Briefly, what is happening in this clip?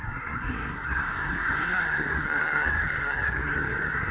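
Homemade RC drag car's small two-stroke engine running at a high buzzing pitch.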